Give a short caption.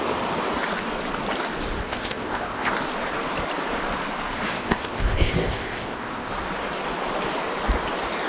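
Creek water running steadily over rocks.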